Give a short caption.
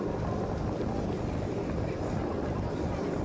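Wind rushing over the microphone of a moving action camera.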